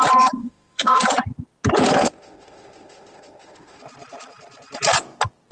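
Sewing machine stitching in short bursts while chain piecing small quilt four-patch units: three quick runs of stitching with a motor whine in the first couple of seconds, another run about five seconds in, then a few sharp clicks.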